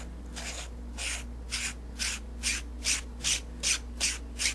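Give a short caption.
A Fujinon 2x doubler is being screwed by hand onto one tube of a pair of binoculars.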